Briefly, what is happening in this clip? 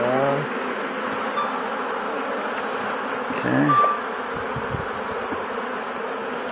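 Honeybees from a newly installed package colony buzzing steadily around the open hive.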